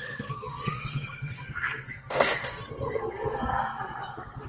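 Handling and tool noises from work on a diesel engine's timing belt and tensioner, with one short, loud clatter about two seconds in, over a low steady hum.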